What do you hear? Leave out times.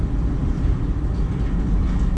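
Steady low rumble of a car driving at road speed, tyre and engine noise heard from inside the cabin.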